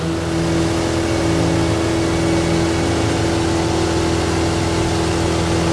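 Cessna 172's engine and propeller droning steadily, heard from inside the cabin in flight.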